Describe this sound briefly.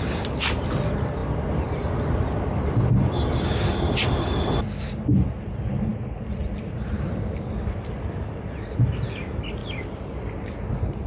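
Crickets trilling steadily.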